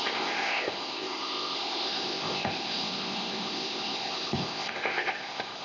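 Automatic edge banding machine running with a steady mechanical hum and whine. A few brief knocks and rattles, loudest about four and a half seconds in, come as edged panels are handled.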